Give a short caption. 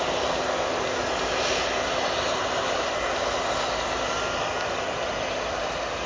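Boeing 767-300ER's General Electric CF6-80C2 turbofans running at taxi power as the airliner rolls past, a rushing jet whine.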